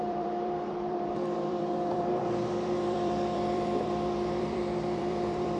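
SawStop table saw running steadily at full speed. From about two seconds in, a rising hiss joins the motor as the blade makes a shallow 1/8-inch scoring cut into an MDF panel.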